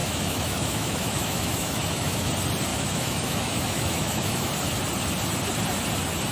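A river in full flood: muddy floodwater rushing and churning in an even, unbroken noise.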